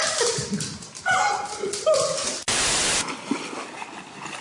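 A dog making three short whining calls in the first two seconds or so, then a half-second burst of static-like hiss.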